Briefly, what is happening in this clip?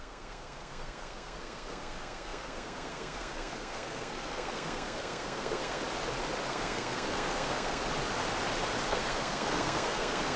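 Steady rushing of a creek's flowing water and small waterfalls.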